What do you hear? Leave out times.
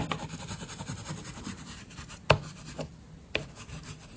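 Light green oil pastel rubbed in short strokes across paper: a soft, faint scratching with a few sharper ticks scattered through it.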